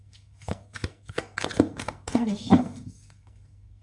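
A deck of cards handled in the hand as a card is drawn: several sharp clicks and snaps of card stock, mostly in the first half.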